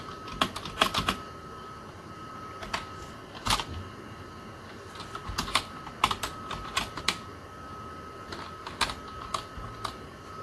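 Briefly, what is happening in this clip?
Typing on a computer keyboard: irregular key clicks, sometimes in quick runs and sometimes singly with pauses, as terminal commands and a text file are entered. A faint steady high-pitched tone sits underneath throughout.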